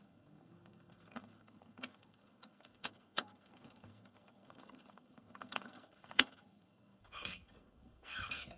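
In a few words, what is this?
engine cylinder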